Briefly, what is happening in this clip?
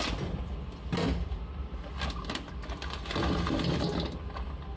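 Plastic bag crinkling and oyster shells knocking together as raw oysters are tipped from the bag into a bowl of water.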